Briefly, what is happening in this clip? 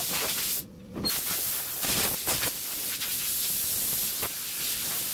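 Compressed air hissing steadily from a blower nozzle as it blows leftover blasting media out of a bare, media-blasted car body.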